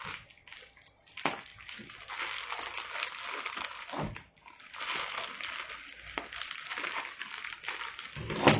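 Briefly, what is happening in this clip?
Rustling and handling noise, with several louder crinkles and knocks.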